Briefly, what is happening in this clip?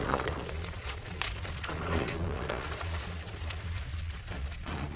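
Gym chalk being crushed and crumbled: a long run of irregular crunches and crackles.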